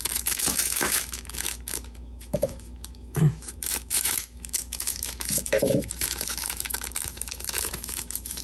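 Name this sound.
card pack wrapper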